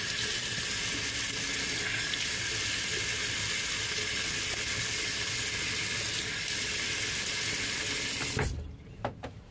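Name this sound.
water tap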